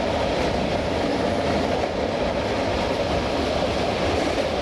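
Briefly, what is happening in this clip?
Running noise heard from inside a moving passenger train coach: a steady rumble with wheel clatter on the rails.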